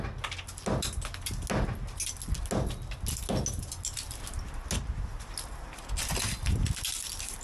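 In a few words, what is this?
brick rubble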